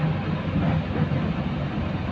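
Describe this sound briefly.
Heavy diesel engines of tipper trucks and excavators running steadily.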